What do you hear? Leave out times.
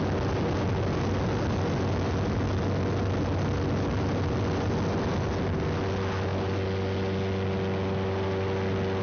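Airboat's engine and propeller running steadily at speed.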